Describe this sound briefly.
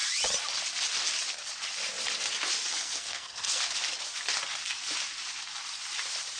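Black nylon fabric of a pop-up windshield sun shade rustling and crinkling as hands handle it and fold it up, with a couple of short pauses.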